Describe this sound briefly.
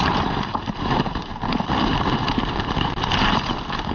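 Shallow waves washing in over a pebbly, shelly shore right at the microphone, with a steady heavy rumble of surf and wind on the microphone.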